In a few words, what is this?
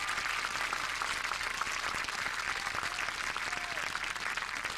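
crowd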